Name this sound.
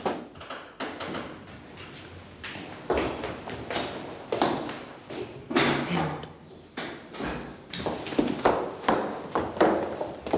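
footsteps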